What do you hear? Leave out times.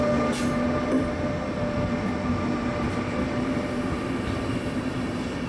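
ÖBB class 1116 Taurus electric locomotive pulling a rake of SBB passenger coaches out of the station.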